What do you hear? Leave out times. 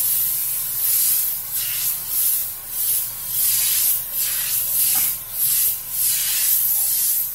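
Omni 3000 airbrush spraying paint.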